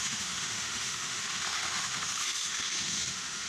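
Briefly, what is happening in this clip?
Miniature steam locomotive working a passenger train, its exhaust chuffing in a steady beat.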